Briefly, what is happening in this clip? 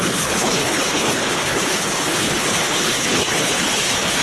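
Tohoku Shinkansen bullet trains, E5 series sets and an E5/E6 coupled set, passing through a station at high speed: a loud, steady rush of air and rolling noise.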